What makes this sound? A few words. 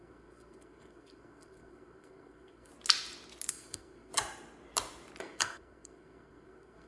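slime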